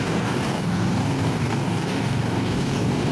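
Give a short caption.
Motorcycles riding past on a city street, their engines revving. Several pass-bys fall in pitch as the bikes go by, over a continuous rumble of engines.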